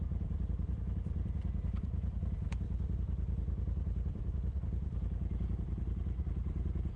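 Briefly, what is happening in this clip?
Polaris RZR side-by-side's engine running steadily at low speed as it crawls over a dirt and rock trail, heard from inside the cab.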